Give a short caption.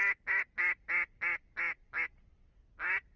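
Zink Calls Green Machine duck call blown in mallard-style quacks.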